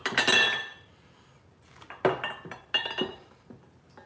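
Decorative glass lemons clinking against each other as they are handled. A loud clink comes about half a second in, and two more clusters of clinks follow after about two and three seconds, each ringing briefly.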